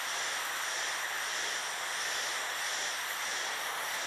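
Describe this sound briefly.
Pressure washer jet spraying water onto porcelain patio slabs to strip built-up grime, a loud steady hiss.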